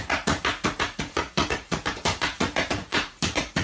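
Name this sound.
slapping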